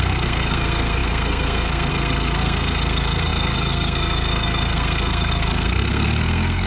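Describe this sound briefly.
Cummins 4BT 3.9-litre four-cylinder turbo diesel running under way, with a thin high turbo whistle over the engine note.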